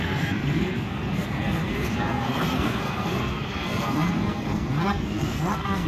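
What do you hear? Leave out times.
A pack of small youth motocross bikes racing, several engines revving at once with their notes rising and falling and overlapping.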